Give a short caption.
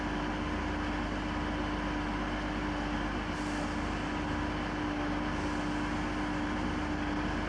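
Class 144 Pacer diesel railbus running through the station, its underfloor diesel engine giving a steady drone.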